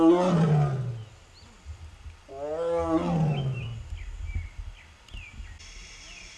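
An Amur tiger roars twice, about two and a half seconds apart. Each roar is a long call that falls in pitch. Birds chirp faintly in the background.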